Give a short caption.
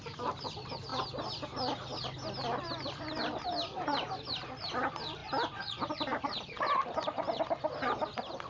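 A flock of chickens feeding: chicks peeping continuously in rapid high calls, with hens clucking over them.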